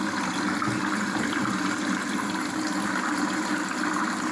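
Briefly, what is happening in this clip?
Daewoo DWD-FT1013 front-loading washing machine taking in water through its detergent dispenser drawer.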